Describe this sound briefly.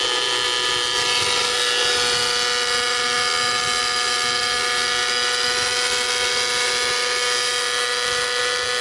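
Align T-Rex 600 nitro model helicopter flying, its OS 55 glow engine and rotors making a steady high-pitched whine. The higher tones bend up and down as the helicopter makes its passes.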